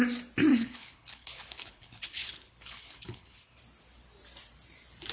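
Scissors cutting EVA craft foam: two sharp snips about half a second apart near the start, then faint handling sounds and a soft knock as the scissors are set down on the table.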